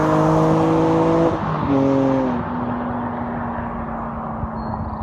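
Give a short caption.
BMW E46 M3's S54 straight-six, with a Supersprint header-to-muffler exhaust and CSL airbox, running at high revs as the car passes.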